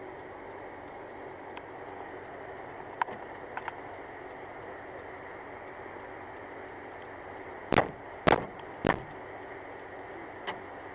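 Steady hum of a car heard from inside the cabin, with a few light clicks and three loud knocks in quick succession about seven and a half to nine seconds in.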